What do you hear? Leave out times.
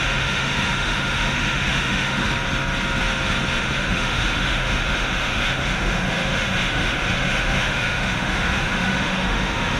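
Yamato 102 two-stroke racing outboard on a small hydroplane running flat out at a steady pitch that wavers only slightly, with wind on the microphone.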